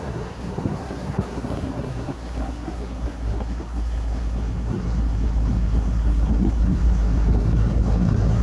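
Wind rushing over the microphone of a small aluminium jon boat under way on choppy water, with irregular slaps of water against the hull. The wind rumble grows louder about halfway through.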